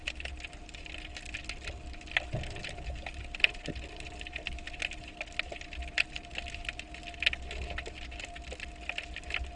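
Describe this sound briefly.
Underwater ambience picked up by a camera in its waterproof housing: a steady crackle of small irregular clicks and ticks over a low rumble, with two faint steady hums.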